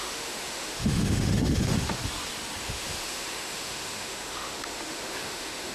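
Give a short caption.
Steady rustling hiss of outdoor wind.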